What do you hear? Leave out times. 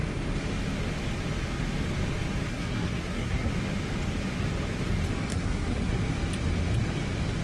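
Steady low rumble inside an Airbus A320 cockpit as the airliner taxis after landing, with a few faint ticks.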